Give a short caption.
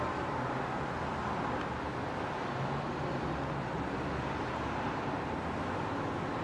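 Steady road and engine noise of a moving car, heard from inside the car.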